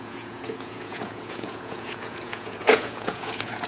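A puppy playing with a balloon: faint scuffs and taps, then one sharp loud bump near the end, followed by a quick run of lighter taps.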